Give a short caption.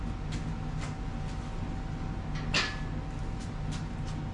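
Steel engine hoist legs knocking and clanking against the frame and floor as they are handled and fitted, over a steady hum.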